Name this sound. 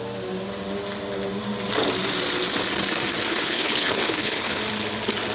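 vacuum cleaner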